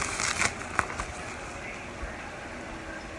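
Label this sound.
vinyl float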